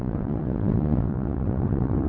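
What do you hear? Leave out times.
Airbus A330-200 jet engines running at climb power as the airliner departs, a steady low rumble, mixed with strong gusty wind on the microphone.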